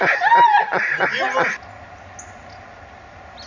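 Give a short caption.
Scattered duck quacks, each short, with quiet between them.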